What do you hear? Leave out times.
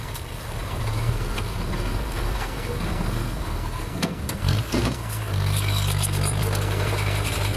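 Diesel engine of heavy earthmoving machinery running steadily.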